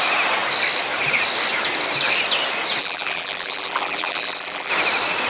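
Outdoor dusk ambience of small creatures chirping: short high chirps repeating about once a second, buzzy trills and a few falling chirps, over a steady hiss.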